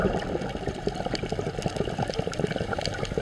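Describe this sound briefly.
Underwater sound of a scuba diver breathing.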